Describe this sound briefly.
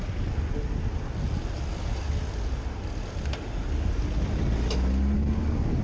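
Wind buffeting the microphone on a fast-moving bicycle, over the rumble of passing traffic.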